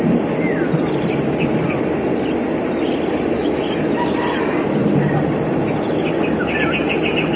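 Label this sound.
insects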